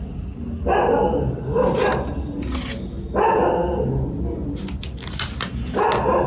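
A dog barking, three loud barks about two and a half seconds apart, with a few sharp clicks between the second and third.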